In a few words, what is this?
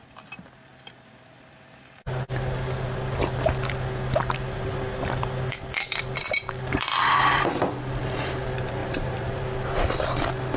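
eating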